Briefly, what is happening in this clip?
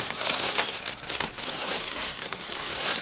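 Clear plastic plant sleeve crinkling and rustling as a potted peace lily is unwrapped.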